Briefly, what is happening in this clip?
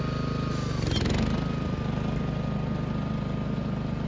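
Billy Goat hydraulic-drive brush hog's small gas engine running steadily under load as it cuts through tall weeds and brush.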